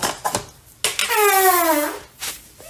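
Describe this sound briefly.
Plastic food container and its lid clicking and knocking as they are handled on a countertop.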